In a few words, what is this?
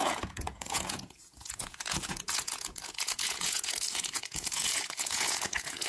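foil wrapper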